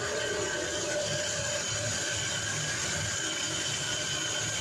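Water running steadily from a tap on a pipe onto a galvanised metal carpet-washing table, a continuous splashing hiss.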